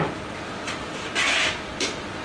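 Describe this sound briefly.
Aluminium UV exposure box being shut up by hand: irregular metal clicks and clunks as the lid and its front latches are handled.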